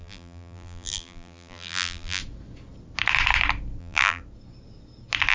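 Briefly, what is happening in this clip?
QK65 aluminium mechanical keyboard with lubed Sunny Side Up linear switches and PBT keycaps: a marbly, poppy clack.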